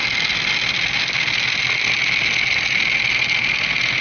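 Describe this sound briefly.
Tiny electric motor of a 1/1000-scale Teeny Trains locomotive running steadily as the train circles its oval track: a constant high-pitched whine with a fine rattle of the wheels over it.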